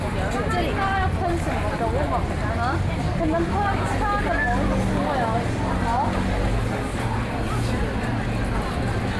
Hemu Rd., Yilan City - the Night Market
Walking through the Night Market, Traffic Sound, Tourist, Various shops voices
Sony PCM D50+ Soundman OKM II